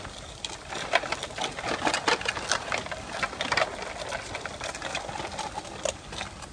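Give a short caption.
Irregular light clicks and taps.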